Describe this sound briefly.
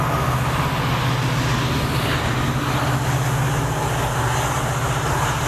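Diesel-hauled passenger train passing at close range.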